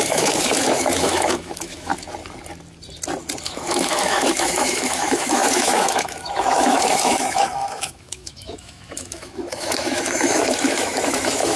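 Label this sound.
toy truck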